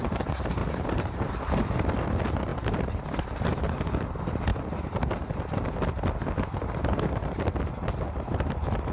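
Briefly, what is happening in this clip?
Wind buffeting the microphone of a moving car, mixed with the car's tyre and road noise: a steady low rumble that rises and falls in gusts.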